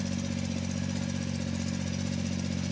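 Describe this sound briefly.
Small crawler-tracked rice-hauling tractor's engine running steadily under load as it drives along, carrying a heavy stack of rice sacks.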